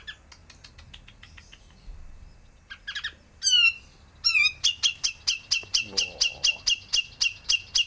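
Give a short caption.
A caged songbird calling.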